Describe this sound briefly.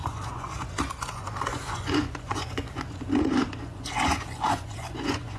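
Biting and chewing hard clear ice chunks.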